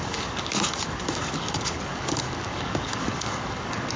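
A small cardboard box being handled while its packing tape is slit with a box cutter: scattered light knocks and scrapes, the loudest about half a second in.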